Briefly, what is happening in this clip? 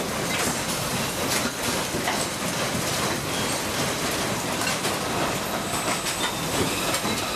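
Motor stator production line machinery running: a loud, steady mechanical din made up of many fine clicks and rattles.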